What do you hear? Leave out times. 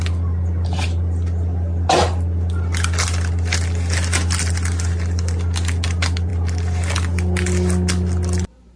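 Parchment paper crinkling and a silicone spatula scraping thick banana-bread batter out of a bowl into a paper-lined loaf pan.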